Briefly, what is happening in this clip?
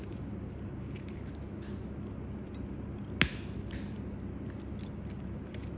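Steel toenail nippers clipping a thick, crumbling toenail.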